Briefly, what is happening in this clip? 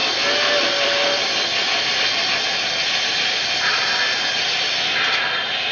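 Sn3 model steam locomotive's sound system giving a steady steam hiss as the engine moves slowly with empty log cars.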